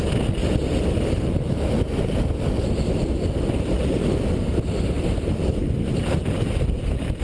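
Wind buffeting the microphone of a skier's action camera at speed, a loud steady low rumble, mixed with the skis scraping over the snow.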